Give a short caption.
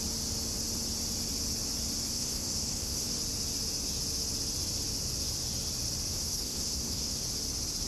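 Dense, steady, high-pitched shrilling of a cicada chorus in the trees.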